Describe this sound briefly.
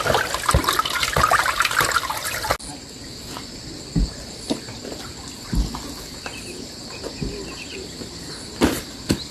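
Water trickling and sloshing as laundry is rinsed by hand in a shallow stream.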